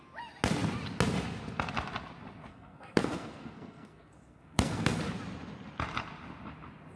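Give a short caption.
Aerial fireworks shells bursting.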